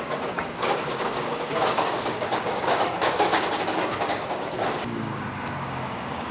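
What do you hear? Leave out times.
Loud outdoor clatter and rumble.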